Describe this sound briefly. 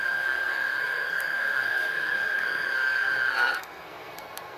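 Wire feed motor of a MultiPro MIG-MMA/TIG 160A-SC welder whining steadily as it pushes 0.8 mm welding wire through the torch cable.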